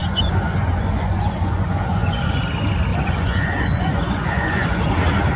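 Outdoor ambience of several birds calling: short trilled chirps and brief whistles come and go over a steady low background noise, with one short tick just under half a second in.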